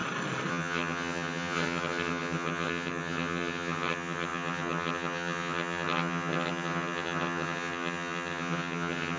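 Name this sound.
gas torch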